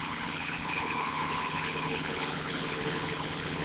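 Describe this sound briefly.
Small farm tractors' diesel engines running under load as they pull log-laden trailers up a steep dirt track.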